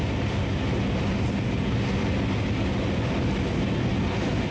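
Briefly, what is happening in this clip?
Express train running at high speed, heard from inside the carriage: a steady, loud rumble of wheels on the rails.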